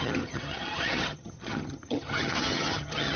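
Electric motor and geared drivetrain of a scale RC rock crawler whining in short bursts, rising and falling in pitch as it is throttled on and off over rock. A few sharp clicks and knocks from the tyres and chassis on the rocks.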